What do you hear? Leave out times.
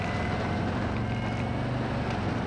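A motor vehicle engine running steadily at low town speed, with a constant rush of road and wind noise.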